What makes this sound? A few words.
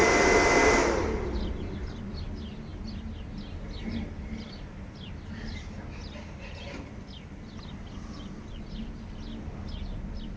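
inverter fan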